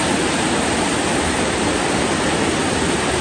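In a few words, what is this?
river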